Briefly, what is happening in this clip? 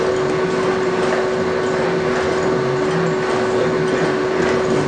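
Steady electric hum with one constant tone under a noisy whir, from the COMAN humanoid robot's electric joint motors and drives as it walks.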